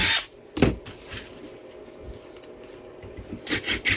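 Cordless drill running into wood with a steady high whine, stopping sharply under half a second in. A knock follows, and a few clicks and knocks near the end.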